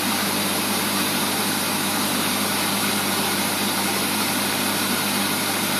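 Reef aquarium pumps running: a steady low hum over an even hiss.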